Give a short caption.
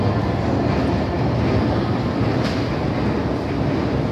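Steady low rumble of background noise inside a large arena concourse, with no distinct events.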